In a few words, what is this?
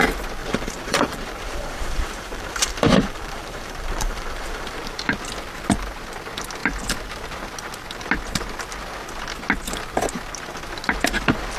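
knocks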